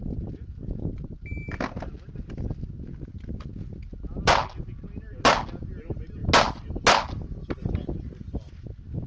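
A shot timer's short start beep, then a pistol fires four shots: three about a second apart and a fourth quickly after.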